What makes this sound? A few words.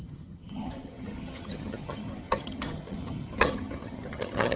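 wire binding combs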